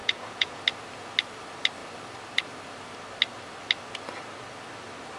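iPhone 4S on-screen keyboard clicks as a password is typed: about nine short, sharp ticks at an uneven pace. A short, loud burst comes near the end.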